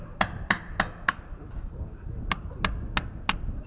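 Hand hammer striking in two quick runs, five blows and then four, about three a second, each a sharp crack.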